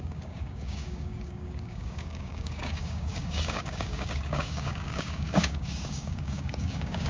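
Radio-controlled car running, a steady low rumble with scattered scraping and clicking and one sharp knock a little after halfway.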